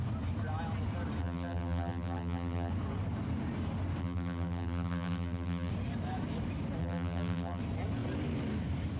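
A steady rumble from the engines of a field of UMP open-wheel modified dirt-track race cars, circling together at pace speed before the start of their race.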